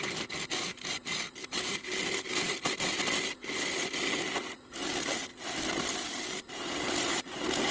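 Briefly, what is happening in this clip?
Turning tool cutting into a spinning maple burl bowl on a wood lathe.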